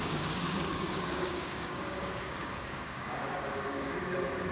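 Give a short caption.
H0-scale model freight train, container wagons behind a GFR LE3400 kW electric locomotive model, rolling along the layout track with a steady running rattle.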